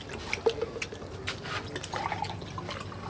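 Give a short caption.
Scattered small wet clicks and smacks of people chewing and eating with their fingers, over a faint steady low hum.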